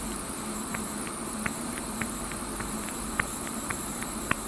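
Light, sharp clicks, about two to three a second at uneven spacing, from the pen input as zeros are hand-written one after another on the screen, over a steady low electrical hum.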